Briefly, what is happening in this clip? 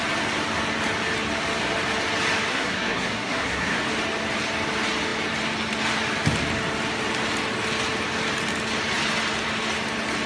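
Automatic horizontal hydraulic cardboard baler running.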